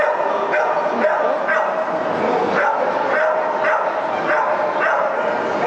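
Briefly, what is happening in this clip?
Many dogs barking and yipping at a dog show, with short sharp barks scattered all through, over the steady chatter of a crowd in a large reverberant exhibition hall.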